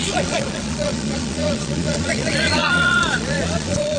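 Short shouted calls from several players across a football training pitch, over a steady low motor hum. A single sharp thump comes near the end.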